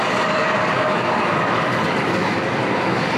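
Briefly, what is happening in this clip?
Los Angeles Metro Expo Line light-rail train passing close by: a steady rumble and rattle of steel wheels on rail, with brief thin high whining tones from the wheels.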